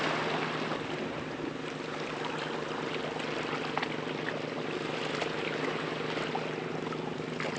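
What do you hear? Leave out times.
Shallow-sea ambience: an even wash of water with a low, steady hum underneath and a few faint ticks.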